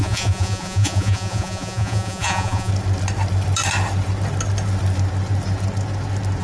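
Instant noodles boiling in a saucepan of water, bubbling with a quick, even pulse over a steady low hum. Chopsticks stir the noodles, with a few sharp clicks and scrapes against the pan.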